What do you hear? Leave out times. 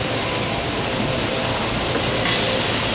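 Diced onion, carrot and zucchini sizzling as they are stir-fried in a wok, a metal ladle scraping through them with a steady frying hiss. A few sharp clicks come where the ladle knocks against the pan.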